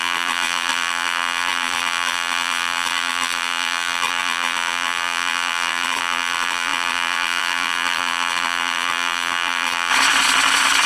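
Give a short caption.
Dry ice blaster nozzle running continuously: a loud, steady hiss of compressed air and dry ice pellets blasting a vinyl decal off a trailer panel.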